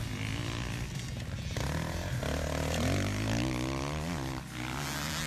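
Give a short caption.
Dirt bike engine revving, its pitch rising and falling with the throttle.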